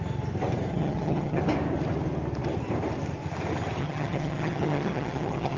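Engine noise from a TVS Ntorq 125 scooter riding slowly over a rough dirt road close behind a dump truck. The scooter's low rumble mixes with the truck just ahead, with scattered knocks and rattles from the bumpy road.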